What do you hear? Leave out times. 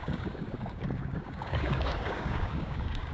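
Small waves splashing and washing over shoreline rocks close to the microphone, with heavy wind buffeting the microphone throughout.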